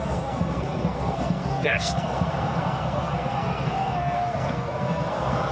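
Steady murmur of a football stadium crowd under a commentator's voice, with a faint high whistle held for a couple of seconds near the middle.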